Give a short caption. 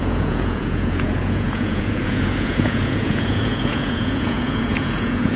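Wind buffeting the microphone: a steady low rumble.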